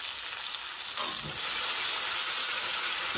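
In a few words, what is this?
frying food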